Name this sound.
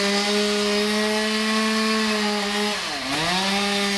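chainsaw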